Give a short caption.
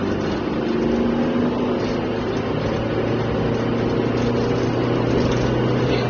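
Car engine and tyre-road noise heard from inside the cabin while driving at a steady speed, a continuous low hum.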